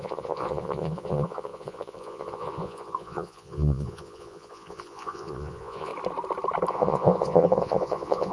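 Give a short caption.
Underwater sound through a snorkeler's camera.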